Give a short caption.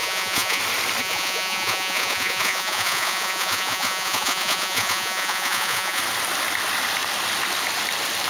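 A steady, heavy downpour of rain splashing onto hard ground, with running water.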